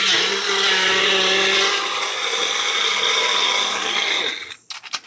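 Magic Bullet blender motor running steadily, blending ice and fruit into a smoothie, then cutting off about four and a half seconds in. A few sharp clicks and knocks follow as the cup is handled.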